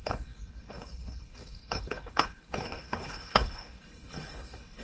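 Metal clutch parts of a Stihl MS 200T chainsaw being handled and turned by hand: a string of irregular small metallic clicks and light knocks.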